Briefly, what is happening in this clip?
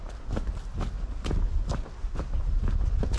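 Footsteps walking along a dry dirt forest path.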